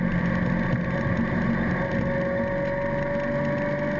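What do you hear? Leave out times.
Racing car's engine heard from inside the stripped cabin, running hard at a steady high pitch for long stretches.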